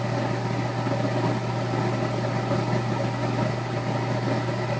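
Steady low hum with a faint even hiss, unchanging throughout.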